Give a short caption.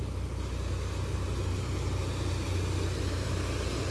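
Creek water rushing over a small concrete weir, a steady rumbling rush.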